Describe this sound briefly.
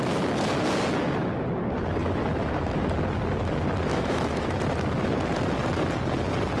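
Building implosion: a rapid string of demolition charges cracking one after another, in two runs, over a continuous loud rumble of the concrete structure coming down.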